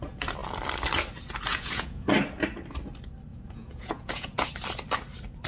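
Oracle card deck being shuffled by hand: quick rustling and flicking of the cards, with one sharp snap of the deck about two seconds in and a run of fast card flicks near the end.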